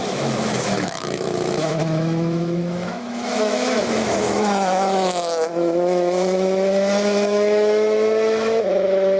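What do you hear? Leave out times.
Rally cars at full attack on a tarmac stage. Their engines rev hard and rise in pitch through the gears, dropping back at each shift and under braking, again and again, with tyre squeal through the corners.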